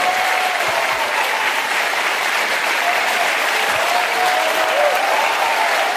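Large studio audience applauding steadily.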